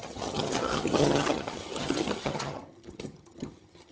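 Parcels and padded mailers sliding out of a tipped-over cardboard box onto a table: a rustling, scraping clatter for about three seconds, then a few light taps.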